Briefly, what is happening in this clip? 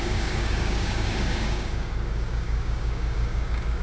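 Air conditioning blower rushing air out of a Hyundai Starex van's dash vents while the engine runs.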